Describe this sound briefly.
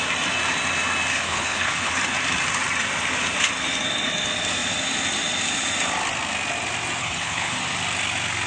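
Antonio Carraro SRH 9800 tractor's diesel engine running steadily under load while driving a mera MFA1200 PTO forestry mulcher through undergrowth and soil.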